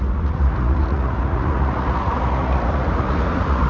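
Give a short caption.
Downtown street ambience: a steady low rumble.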